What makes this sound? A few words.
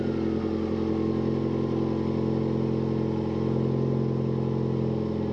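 car exhaust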